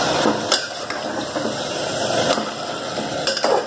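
A steel ladle stirring mutton and masala in an aluminium pressure cooker, scraping and clinking against the pot with a few sharp clinks, two of them close together near the end.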